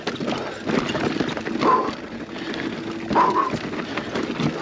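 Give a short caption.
Polygon Siskiu T8 full-suspension mountain bike rolling down a dry, rocky dirt trail: tyres crunching over loose dirt and stones, with frequent knocks and rattles from the bike over the bumps.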